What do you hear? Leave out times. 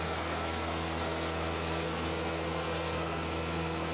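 Steady drone of a light aircraft's engine and propeller, heard from inside the cabin during the climb-out after takeoff.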